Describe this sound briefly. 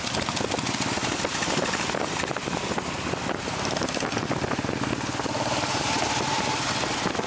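Motorcycle engine running steadily while riding, with wind rushing over the microphone.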